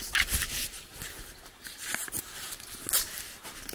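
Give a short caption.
Footsteps on a dirt and gravel village lane, with irregular sharp clicks.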